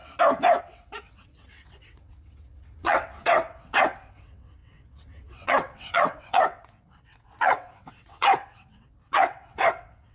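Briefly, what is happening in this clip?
A Shiba dog barking in short runs of two or three sharp barks, about sixteen in all, with brief pauses between runs: barking to demand food.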